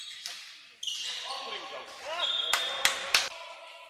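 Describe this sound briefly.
Basketball being dribbled and bouncing on a hardwood court in a large, echoing sports hall, with short high sneaker squeaks and players calling out.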